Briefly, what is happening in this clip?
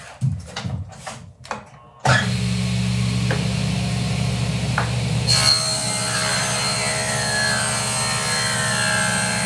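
A few light knocks.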